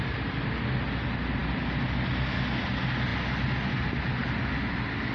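Steady engine and road noise heard inside the cabin of a moving car, a constant low hum under an even rush of noise.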